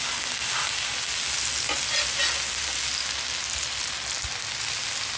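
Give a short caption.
Butter and avocado oil sizzling on a flat-top griddle under Reuben sandwiches: a steady frying hiss, with a few light clicks of a metal spatula.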